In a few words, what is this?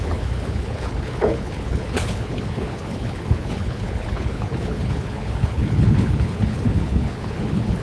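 thunderstorm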